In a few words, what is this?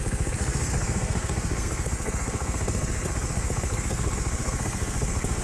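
motorcycle engine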